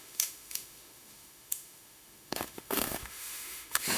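Hands handling a small plastic toy dinosaur figure close to the microphone: a scattered series of sharp clicks and brief rubs, coming faster in the second half.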